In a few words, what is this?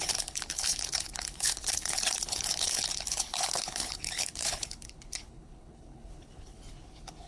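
foil wrapper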